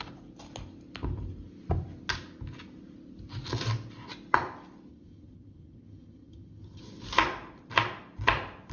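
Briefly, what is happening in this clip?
Chef's knife dicing a green bell pepper on a plastic cutting board.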